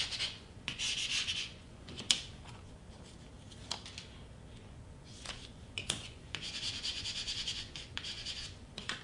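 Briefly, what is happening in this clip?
A small plastic squeegee rubbed in short strokes over double-sided tape on cardstock, pressing the tape down.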